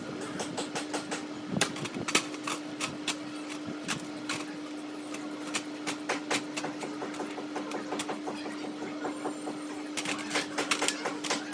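Brush scrubbing greasy angle-grinder parts in a tray of cleaning liquid: quick, irregular scratchy strokes of bristles on metal, several a second, coming faster about nine and a half seconds in.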